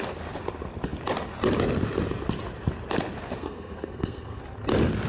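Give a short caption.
Aerial fireworks show: shells bursting in an irregular stream of sharp bangs, sometimes several close together, each trailing off in an echo.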